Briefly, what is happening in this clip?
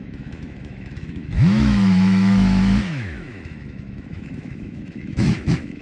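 Husqvarna 55 Rancher two-stroke chainsaw with a 16-inch bar, cutting into a large pine. It idles between several bursts of full throttle.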